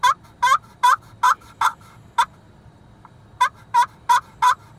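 Glass surface of a three-surface turkey pot call played with a wooden striker, giving loud, sharp turkey yelps that drop in pitch, about two and a half a second. Two runs, six yelps then five, with a pause of about a second between.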